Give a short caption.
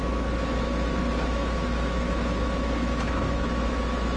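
A machine running steadily: a constant motor hum with a steady high whine and no change in pace.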